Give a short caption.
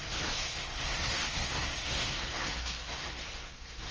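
Plastic bubble wrap rustling and crinkling unevenly as hands pull a bicycle frame out of it.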